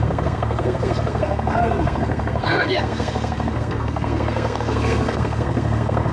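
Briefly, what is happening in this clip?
Steady low drone of the fishing boat's engine running, with faint voices now and then.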